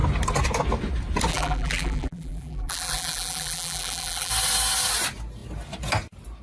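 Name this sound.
cordless drill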